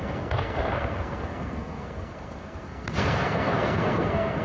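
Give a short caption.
Aerial firework shells bursting: about seven sharp bangs at uneven intervals, over a steady low rumble.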